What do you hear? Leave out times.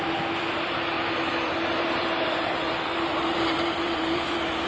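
Boeing 787-8 jet engines running at taxi power as the airliner rolls past.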